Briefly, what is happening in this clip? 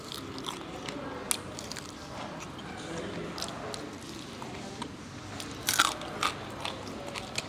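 A person eating crispy fried chicken by hand: picking meat off the bone and chewing, with scattered crunches and small clicks.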